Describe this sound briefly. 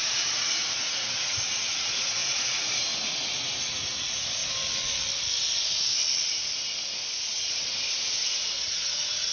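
Handheld electric grinder cutting engraved lines into a concrete slab: gritty grinding noise under a motor whine whose pitch wavers as the wheel is pushed along the cut.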